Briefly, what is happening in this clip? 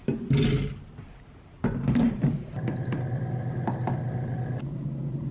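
Glass electric tea maker heating water to a boil, a steady hum and bubbling rumble.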